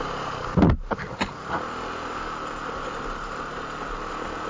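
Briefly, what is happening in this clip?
An engine running steadily.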